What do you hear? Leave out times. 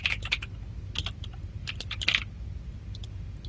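Computer keyboard typing in short bursts of keystrokes with pauses between them, over a faint steady low hum.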